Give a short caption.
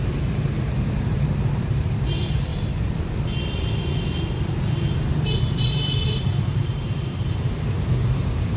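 Steady street traffic rumble.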